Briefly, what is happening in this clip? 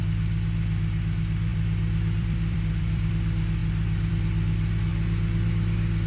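Oliver 1850 tractor engine running steadily as the tractor approaches, growing gradually louder.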